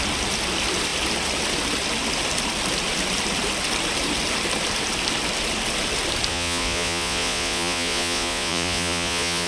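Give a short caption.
Steady rushing of a flowing stream, an even water noise with no break or change.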